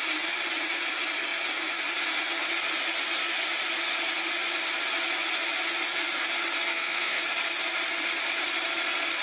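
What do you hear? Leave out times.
Vitamix blender running at high speed, blending a green smoothie of leafy greens, cucumber, celery, lemon, banana and water.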